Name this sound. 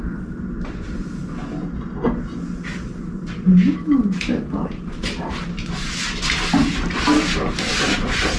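rubbing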